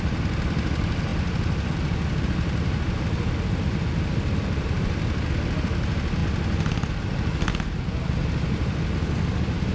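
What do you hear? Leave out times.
Rental go-kart engines idling together, a steady low drone heard from the seat of one kart.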